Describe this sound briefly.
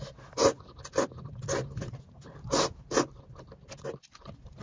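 Close-up eating sounds of noodle soup: wet slurps of thukpa noodles, chewing and lip smacks.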